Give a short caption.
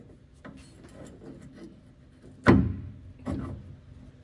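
Hands working the prop shaft's universal joint against the rear differential of a Land Rover Series III: light rubbing and small clicks.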